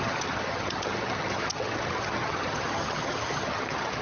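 Steady rush of river water with a few sharp campfire pops and crackles, the loudest a little past a second in.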